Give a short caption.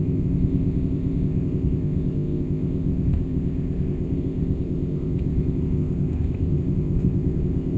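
Airbus A320neo cabin noise in flight during descent: a steady roar of engines and airflow with a constant low hum.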